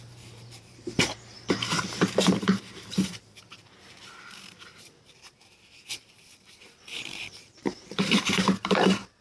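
Rustling, rubbing and light knocks of a ceramic coating kit being handled in its card box: the foam applicator block, cloth and bottle moved about, in irregular bursts. The sound cuts off abruptly near the end.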